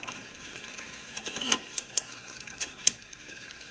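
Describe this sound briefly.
Brother computerized embroidery machine being readied to stitch: scattered clicks and knocks as the fabric and hoop are set in place.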